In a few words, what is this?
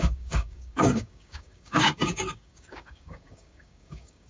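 scraping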